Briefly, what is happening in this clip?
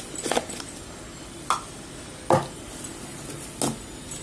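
Scattered light clicks and knocks of plastic containers from a stacking baby-formula dispenser being handled, its lids fitted and twisted on, with the clink of bangles on the wrists.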